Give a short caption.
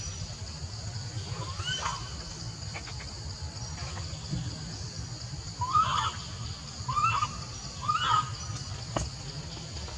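Steady high-pitched insect chorus over the low sound of stream water.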